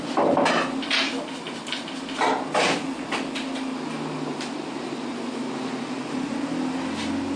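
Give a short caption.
Pool shot on a pub pool table.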